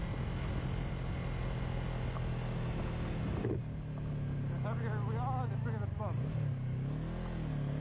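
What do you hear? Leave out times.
Yamaha YZF-R3 motorcycle's parallel-twin engine running steadily while riding on gravel.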